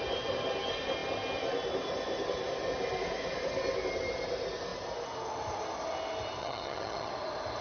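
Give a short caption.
LGB G-scale model train rolling along its track, a steady rumble of wheels on rail with occasional low knocks.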